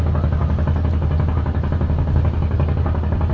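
Heavy rain falling steadily on an open umbrella, a dense pattering over a constant low rumble.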